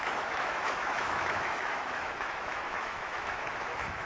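Audience applauding: many hands clapping at once, a steady dense patter of claps.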